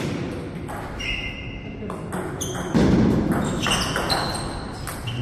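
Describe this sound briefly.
Table tennis rallies: a celluloid-type ball clicking back and forth off rubber paddles and the table top in quick, irregular runs of sharp taps. Men's voices are heard between points.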